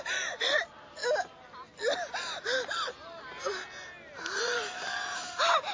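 A young woman retching from car sickness: a run of short gasps, groans and whimpers, with a longer rough, breathy heave near the end.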